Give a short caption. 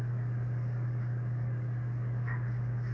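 A steady low hum with no change in level.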